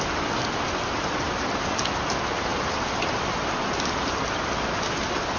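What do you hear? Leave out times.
Steady rain falling, an even hiss with scattered single drops ticking sharply now and then.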